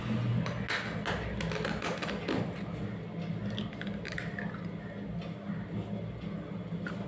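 A knife blade tapped against a raw egg to crack its shell: a cluster of sharp taps and cracks between about a half and two and a half seconds in, then a few fainter clicks as the shell is pulled apart over a steel bowl.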